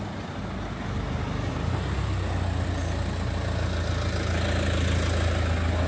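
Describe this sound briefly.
Street traffic: a heavy vehicle's engine running with a low hum that grows steadily louder as it comes closer.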